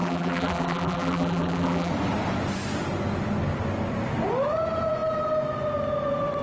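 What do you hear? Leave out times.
Siren of a Seagrave tower ladder fire truck responding to a call, over the truck's engine as it pulls away.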